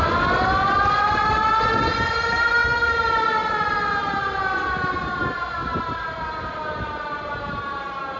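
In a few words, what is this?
siren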